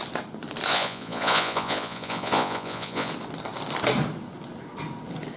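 Plastic wrapping on a comic book crinkling and rustling in irregular bursts as it is opened and handled, dropping to faint rustles in the last second and a half.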